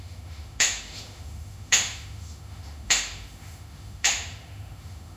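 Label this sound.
metronome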